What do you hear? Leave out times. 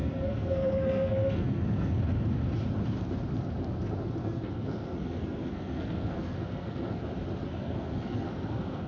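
Konstal 105Na tram running along the track, heard from inside near the doors.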